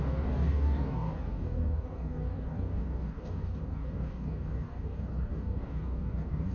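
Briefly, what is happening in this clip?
Interior of a 2001 Mercedes-Benz O405NH city bus on the move: a steady low engine and road rumble heard from the rear seats.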